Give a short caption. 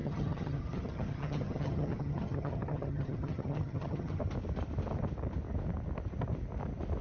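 New York City subway train departing a station.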